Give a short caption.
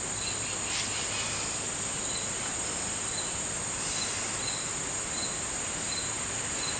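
Insects chirping outdoors.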